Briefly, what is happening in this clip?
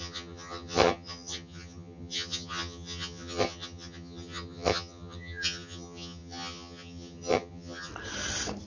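Close-miked eating of rice and chicken curry by hand: wet chewing and lip smacks with many irregular sharp clicks.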